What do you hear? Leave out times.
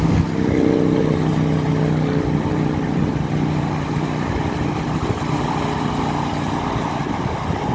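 Gusty wind buffeting the microphone.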